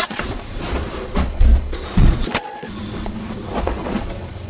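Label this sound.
shower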